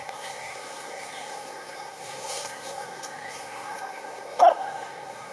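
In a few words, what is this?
animal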